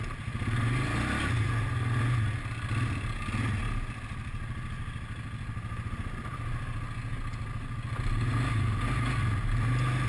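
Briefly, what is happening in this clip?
An ATV engine running under varying throttle as the quad is ridden over a rough, muddy trail, its revs and loudness rising and falling.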